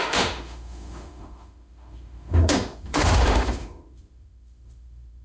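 Hotel room entry door being shut: a sharp knock about half a second in, then two loud thuds about half a second apart around two and a half seconds in, the second the heavier.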